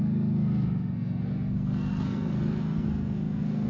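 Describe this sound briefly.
Big Yellow mega mud truck's engine running hard under load through a flooded mud pit, its pitch rising and falling again and again as the throttle is worked.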